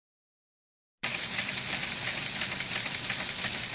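Silence for about the first second, then a steady hiss with a faint low hum underneath: the recording's background noise, unchanging and without any clicks or mechanical rhythm.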